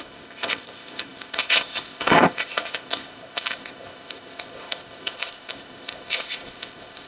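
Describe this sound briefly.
Washi tape being pulled off its roll and torn, and paper stickers being handled and peeled from their sheet: scattered small crackles, ticks and tears.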